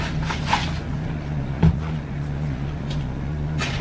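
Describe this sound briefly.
Luggage and clothes being handled.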